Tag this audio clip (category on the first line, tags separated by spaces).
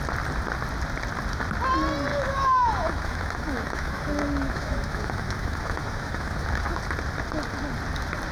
Soundscapes > Nature
natural-soundscape modified-soundscape field-recording artistic-intervention weather-data alice-holt-forest phenological-recording sound-installation raspberry-pi soundscape data-to-sound nature Dendrophone